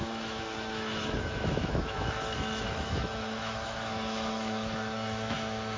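Small engine of a leaf blower running steadily with an even hum, growing louder and rougher for a couple of seconds starting about a second in.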